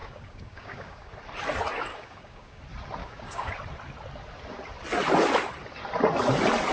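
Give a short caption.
Wind-driven lake waves washing up onto the shore in repeated surges.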